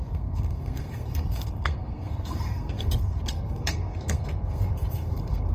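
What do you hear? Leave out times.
Scattered light metallic clicks and taps from tire-changing tools being handled at the wheel, over a steady low rumble.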